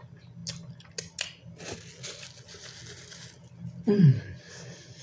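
Mouth sounds from a woman eating: a few soft lip smacks or clicks, a breathy stretch, then a short falling hum about three and a half seconds in.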